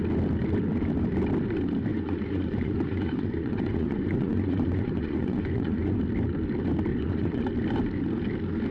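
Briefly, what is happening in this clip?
Steady rumble of bicycle tyres rolling over a snow-packed road, with wind on the microphone of an action camera mounted low on the bike.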